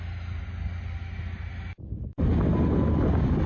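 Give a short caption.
Diesel earthmoving machines at work.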